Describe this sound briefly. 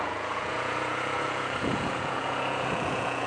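Yamaha YBR 125's single-cylinder four-stroke engine running at low revs as the motorcycle rolls slowly.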